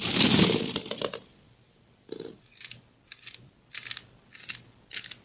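Hollow plastic ball-pit balls rustling and knocking together as hands push them aside, followed by about six short, scratchy clicking bursts, roughly two a second.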